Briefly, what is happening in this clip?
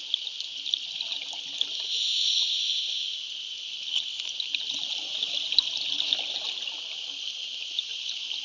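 Scuba diver breathing through a regulator underwater.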